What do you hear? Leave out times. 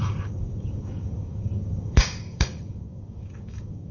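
Raw eggs cracked one by one against the handle of a metal whisk over a stainless steel bowl.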